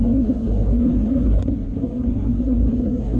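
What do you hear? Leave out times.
Steady rumble of wind buffeting and tyre noise on an action camera's microphone while riding a bicycle.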